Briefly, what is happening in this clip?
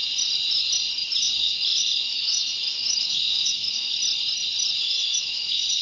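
Steady, dense chorus of insects, a continuous high-pitched trilling with fine rapid pulsing.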